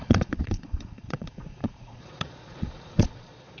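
Cabbage frying in a pot, crackling and popping: a quick run of pops in the first second, then single pops every half second or so.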